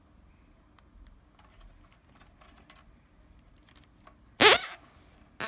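Nylon zip tie being cinched around a bundle of wires: faint clicks of handling, then two loud zips about a second apart near the end as the tie is pulled tight.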